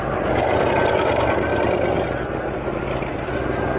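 Car engine running at idle, a steady low drone, with a louder rush of noise swelling about half a second in and easing off by two seconds.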